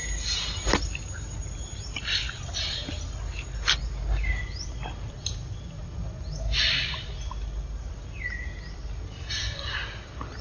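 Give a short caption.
A steady high-pitched insect drone runs throughout.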